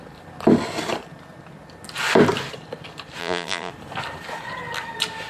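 Sounds of a person eating noodles with a fork and spoon at a plate: a short noise about half a second in, a louder one about two seconds in, and small clicks between. A faint steady tone comes in near the end.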